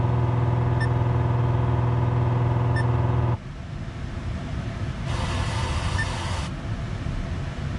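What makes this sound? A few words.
car radio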